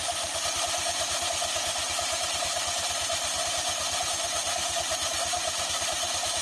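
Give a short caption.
Honda Click 125i scooter's single-cylinder engine running with the CVT cover off, the belt and pulleys of the transmission turning with a steady noise that is not normal.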